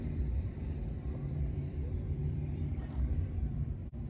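A car engine running with a steady low rumble. The sound cuts out for an instant near the end.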